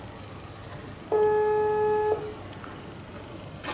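A phone's ringback tone heard through its speaker: one steady tone lasting about a second, the signal that the outgoing call is ringing and has not been answered. A sharp click comes near the end.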